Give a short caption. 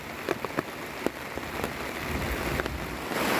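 Heavy rain falling on a plastic tarp roof, a dense steady hiss.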